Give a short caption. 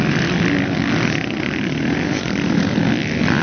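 Several motocross dirt bikes racing past on a dirt track, their engines revving up and down and overlapping. The sound is loud and goes on without a break.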